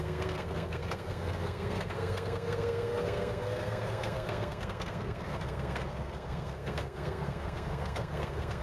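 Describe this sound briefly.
A 1955 Chevy 3100 pickup heard from inside the cab while driving: a steady low engine drone.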